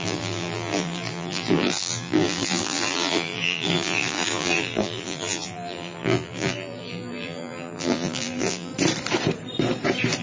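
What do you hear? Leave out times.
Scissors cutting and tearing through plastic packing tape on a cardboard parcel, with crinkling plastic and rustling cardboard in irregular bursts.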